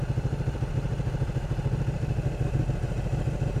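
Ducati 1299 Panigale's 1285 cc Superquadro L-twin idling, a steady low note with a fast, even pulse.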